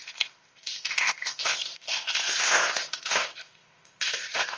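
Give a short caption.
A 2020 Bowman baseball card pack's wrapper being torn open and crinkled by hand.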